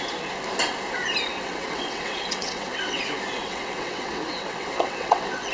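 Scattered bird chirps, short quick falling whistles, over steady outdoor background noise, with one sharp click just after the start.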